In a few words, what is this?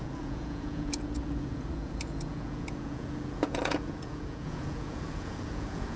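utensils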